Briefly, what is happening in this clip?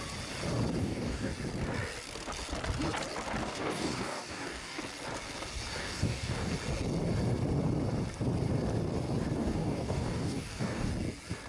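Mountain bike descending a rough dirt trail: a continuous rush of wind over the microphone, with tyres running over dirt and leaves and the bike rattling over bumps.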